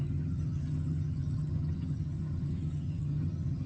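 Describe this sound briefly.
Diesel engine of a John Deere tracked knuckleboom log loader running steadily with a low rumble while its hydraulic boom swings and the grapple lifts a log.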